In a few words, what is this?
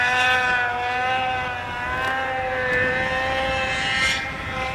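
snowmobile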